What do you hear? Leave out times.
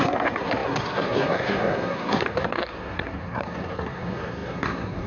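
Skateboard wheels rolling on asphalt, with many sharp clacks of the board popping, flipping and landing during flatground tricks.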